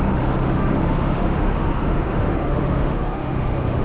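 KTM Duke 200's single-cylinder engine running steadily at light, even throttle while riding, over road and traffic noise.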